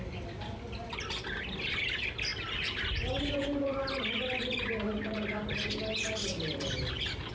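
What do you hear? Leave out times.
A flock of budgerigars chirping and chattering continuously, many rapid high calls overlapping.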